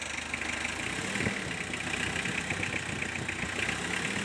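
Mazda R2 four-cylinder diesel engine idling, its cooling fan and drive belts turning, with a fast, even clatter on top. It is running on a freshly fitted timing belt.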